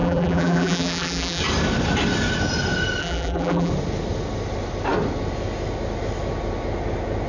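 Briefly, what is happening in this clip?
Railway ballast hopper wagons rolling slowly past, starting with a loud rumble.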